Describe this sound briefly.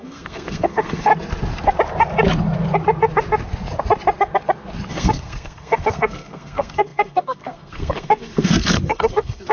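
Chicken clucking, rapid and almost continuous, picked up close by a GoPro strapped to a rooster. Several sharp knocks are heard along the way.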